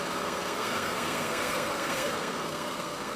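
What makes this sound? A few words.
model engine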